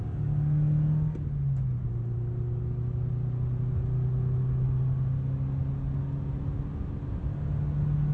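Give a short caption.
Nissan Silvia S15's SR20 four-cylinder engine, heard from inside the cabin, pulling away and working up through the gears.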